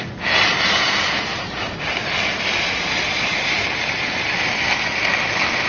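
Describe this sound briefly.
Polystyrene foam slab sliding and scraping across the cutter's board as it is fed through the hot wire.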